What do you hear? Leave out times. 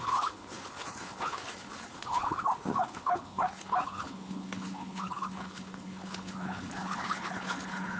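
Domestic turkey calling.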